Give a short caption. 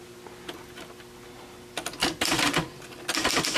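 A 1952 Remington Super-Riter manual desk typewriter being typed on: quick runs of sharp clacks as the typebars strike the platen. The runs come in bursts broken by pauses.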